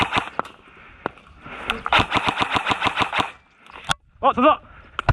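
Kingarms PDW airsoft electric rifle firing: a few quick shots, then about two seconds in a rapid string of about a dozen shots, roughly eight a second.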